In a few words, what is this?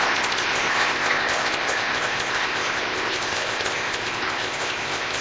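audience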